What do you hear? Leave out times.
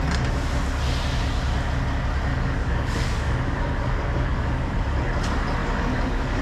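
Semi-truck's diesel engine running with a steady low hum under an even hiss.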